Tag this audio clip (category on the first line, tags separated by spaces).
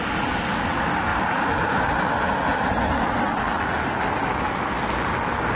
Soundscapes > Urban
Car Drive-by field-recording